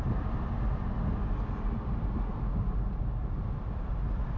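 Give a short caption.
Steady wind and road noise of an Audi A5 Cabriolet driving at speed with its top down, with the car's engine running under it.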